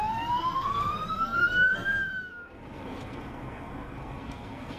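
Ambulance siren wailing: one slow rising sweep that dips briefly and cuts off about two and a half seconds in. After the cut comes the steady road and engine noise of a car driving.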